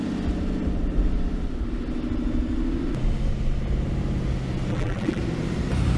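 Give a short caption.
Mercedes-Benz G-Class engine revving hard under off-road acceleration, its pitch climbing and falling again several times.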